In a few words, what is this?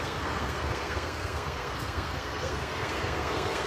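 train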